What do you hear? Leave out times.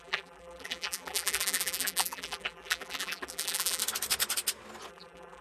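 Socket ratchet wrench clicking in quick runs as bolts are turned on a small petrol generator engine, in four bursts with short pauses between.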